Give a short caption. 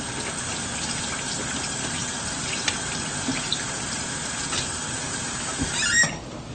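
Water running steadily from a kitchen faucet.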